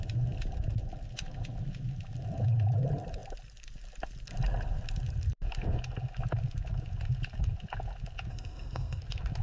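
Underwater ambience: a low rumbling wash with bubbling and many scattered sharp clicks, dropping out for a moment about five and a half seconds in.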